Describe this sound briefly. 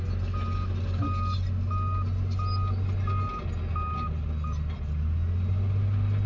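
Bulldozer's diesel engine working under changing load.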